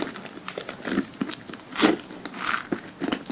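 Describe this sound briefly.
Foil seal of a plastic moisture-absorber tub being cut and torn open with a knife, with foil crinkling and the plastic tub clicking and rustling as it is handled.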